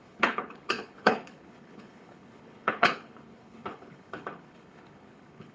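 Hand screwdriver clicking and knocking on the screws of a wooden coat rack as each screw is checked for tightness: a few short, sharp clicks, some in quick twos and threes.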